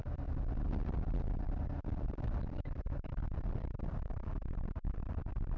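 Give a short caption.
Turbocharged air-cooled VW Beetle engine pulling hard under acceleration, climbing in pitch through each gear with breaks at the shifts, heard from on board and very loud.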